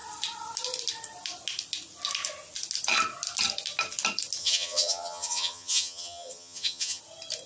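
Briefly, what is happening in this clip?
A metal spoon stirring and knocking against a metal pan.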